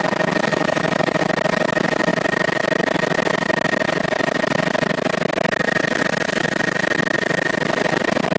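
Helicopter in flight: a steady, loud din of engine and rotor noise, with a steady high whine over it.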